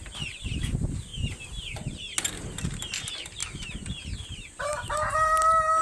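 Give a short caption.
Many days-old chicks peeping constantly in quick, high, falling cheeps.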